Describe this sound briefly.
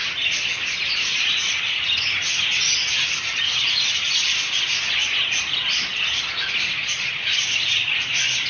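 Heavy rain pouring down steadily, a dense even hiss of rain falling on concrete, trees and a roof.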